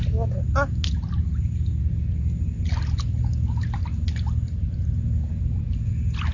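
Hands and bare feet sloshing in a shallow muddy puddle, with small splashes and drips here and there over a steady low hum.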